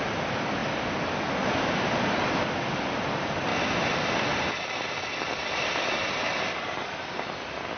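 Mountain stream rushing over rocks: a steady noise of running water. About four seconds in it becomes thinner and lower in level, and a couple of faint knocks come near the end.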